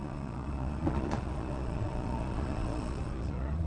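Steady low mechanical rumble where a jet bridge meets an Airbus A319's boarding door, with a short metallic clank about a second in as a footstep crosses the metal threshold plate.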